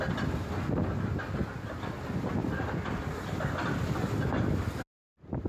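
Choppy sea water splashing, with wind rushing on the phone's microphone. The sound cuts out for a moment near the end, then resumes.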